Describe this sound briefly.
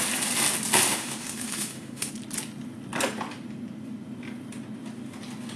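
Small packaging crinkling and rustling as it is handled and opened, with bursts of small sharp clicks and ticks.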